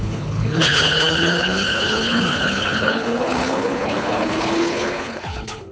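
Cars launching off the line at a drag strip, their engines revving up steadily as they accelerate, with a squeal of tires starting about half a second in. Near the end this gives way to a quick run of sharp clicks and falling swooshes.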